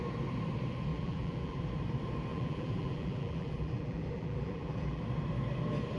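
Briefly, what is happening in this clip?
A twelve-car EMU3000 electric multiple unit pulling out and accelerating: steady rumble of the cars rolling by, with the traction motors' whine rising in pitch as it gathers speed.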